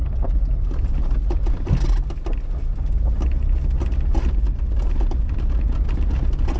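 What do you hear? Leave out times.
A car driving at low speed, heard from inside: a steady low engine and road rumble with scattered light clicks and rattles.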